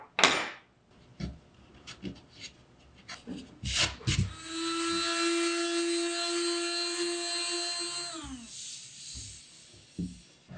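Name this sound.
sander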